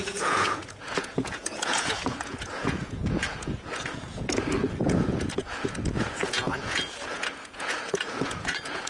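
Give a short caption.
Knocks and clatter of gladiator armour and a shield moving close to the microphone, scattered irregularly, with voices talking and calling out around them.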